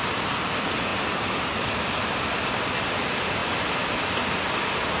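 Steady heavy rain, an even unbroken hiss.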